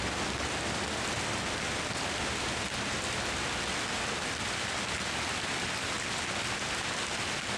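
Steady rain falling on wet pavement, an even hiss with scattered faint drop ticks.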